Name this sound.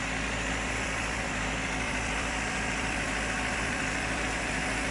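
tractor engine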